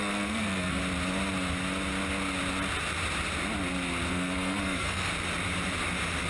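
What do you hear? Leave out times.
Honda CRF250R's single-cylinder four-stroke engine revving up and down again and again as the dirt bike is ridden hard along a gravel track, over a steady rush of noise.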